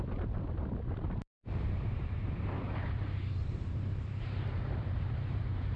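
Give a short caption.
Riding sound from a Royal Enfield Himalayan 411 motorcycle on a gravel road.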